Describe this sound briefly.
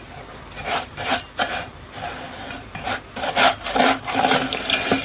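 Plastic spatula stirring rice grains and broken spaghetti pieces in oil in a metal pot.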